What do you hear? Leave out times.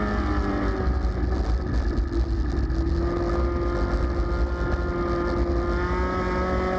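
Race car engine heard from inside the cockpit, running hard with its pitch rising and falling lap after lap.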